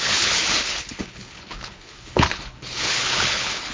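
Clear plastic wrapping rustling and crinkling as it is pulled off a long rolled awning bag: two long rustles, one at the start and one near the end, with a few sharp knocks between.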